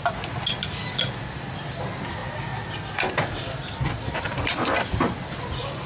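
Scattered sharp clicks and taps from a hand crimper and tools worked on a speargun's monofilament line, the loudest about four seconds in. Steady insect chirring continues underneath.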